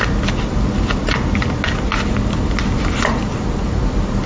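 A deck of tarot cards being shuffled by hand: a run of light, irregular card clicks and flicks that stops about three and a half seconds in.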